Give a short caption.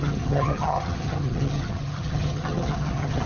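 Wind buffeting the microphone of a moving action camera over a steady low rumble of a dog-drawn rig rolling along a gravel road.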